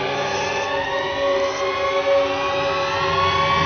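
Suspense film score: a sustained drone of several layered tones, all slowly rising in pitch as tension builds.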